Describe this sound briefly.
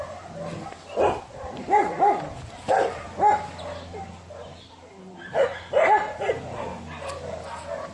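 Young dog barking and yipping in short, irregular bursts.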